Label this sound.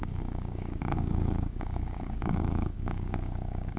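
cat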